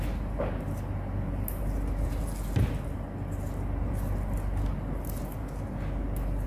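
Fresh arugula (gergir) leaves and stems rustling and crackling softly as fingers pick through them in a plastic bowl, with a single sharp knock about two and a half seconds in, over a steady low hum.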